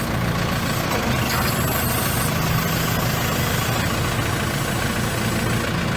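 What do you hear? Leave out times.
Perkins four-cylinder diesel engine of a 1999 JCB 210S backhoe loader running steadily.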